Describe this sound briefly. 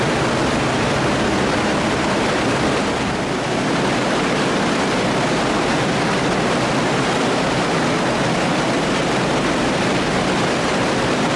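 Storm runoff rushing fast along a storm sewer's tiled channel inside a concrete flow-dividing chamber.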